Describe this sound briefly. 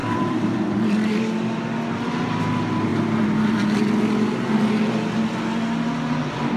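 A pack of GT race cars running past at racing speed, several engine notes overlapping.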